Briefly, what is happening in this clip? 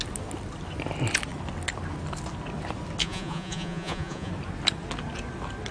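Crunching and chewing of large fried crickets, with sharp, crisp crackles at irregular intervals as the crispy insects and their wings break.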